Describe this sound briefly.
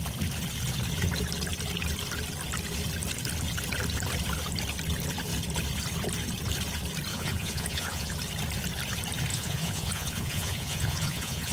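Steady trickling, pouring water, an even running-water hiss with no breaks.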